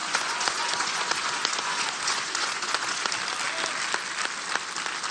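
A crowd applauding, the clapping gradually dying down.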